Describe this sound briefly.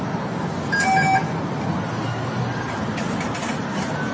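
Steady street traffic noise.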